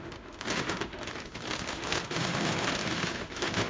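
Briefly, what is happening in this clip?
Clear plastic JIAXIANG vacuum storage bag crinkling and rustling as folded fleece blankets and a pillow are pushed and packed into it by hand.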